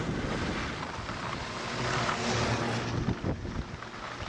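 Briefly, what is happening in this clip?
Heavy wind noise buffeting the microphone: a loud, steady rush.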